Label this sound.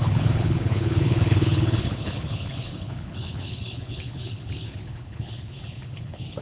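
motorbike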